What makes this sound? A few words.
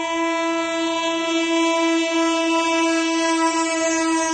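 train horn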